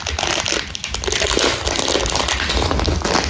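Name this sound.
crinkling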